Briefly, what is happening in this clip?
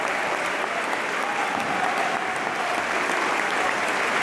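Football stadium crowd applauding: a dense, steady patter of many hands clapping, with players on the pitch clapping back toward the stands.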